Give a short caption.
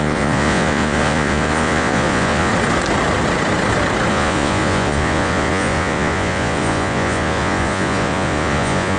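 Steady road traffic noise on a city street, a vehicle running close by.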